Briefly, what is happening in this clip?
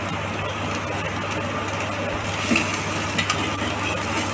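Mixed vegetables sizzling in a pan as a metal spoon stirs them, with scattered sharp clicks and scrapes of the spoon against the pan, over a steady low hum.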